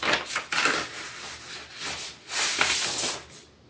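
Paper inner sleeve rustling and scraping as a vinyl LP is slid out of it, in several uneven strokes that stop about three seconds in.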